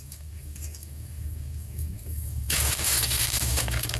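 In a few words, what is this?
aluminium foil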